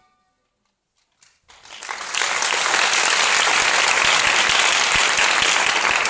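The last held chord of a bowed string ensemble dies away, followed by about a second and a half of silence. Then the audience bursts into applause, quickly building and staying loud and steady.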